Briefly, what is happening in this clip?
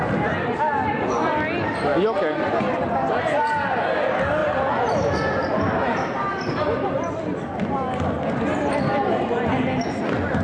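Basketball game in a gymnasium: a ball dribbling on the hardwood court, with a steady mix of spectators' voices and shouts echoing in the hall.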